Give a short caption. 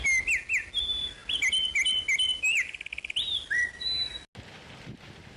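Songbirds chirping and calling loudly in short, repeated sweeping whistles.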